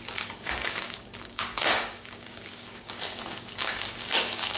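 Plastic packaging crinkling and rustling as a package is opened by hand, in irregular bursts, the loudest crinkle about one and a half seconds in.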